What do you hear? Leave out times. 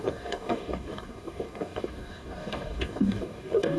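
Sailing keelboat under way: a steady rush of wind and water along the hull, with knocks and rustles as the crew work lines and the spinnaker pole on deck. There are three louder noisy bursts.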